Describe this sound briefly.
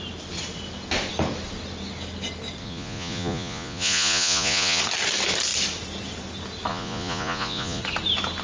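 A metal spoon scraping and tapping creamy filling out of a dish and onto dough in a plastic empanadilla press.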